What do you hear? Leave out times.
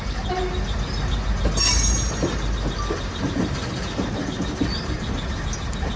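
A train on the move.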